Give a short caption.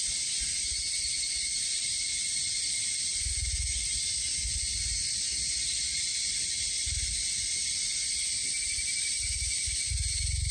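Steady high-pitched drone of a cicada chorus.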